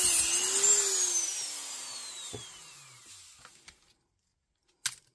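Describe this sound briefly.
Dremel rotary tool with a cut-off wheel running at high speed, cutting through a lithium-ion battery pack's metal connection strips; its high whine wavers and dips in pitch as the wheel bites into the metal.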